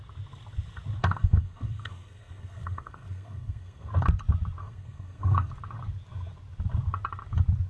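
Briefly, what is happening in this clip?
A small sailing dinghy under way in choppy water: water slapping and splashing against the hull in irregular bursts, with wind rumbling on the microphone.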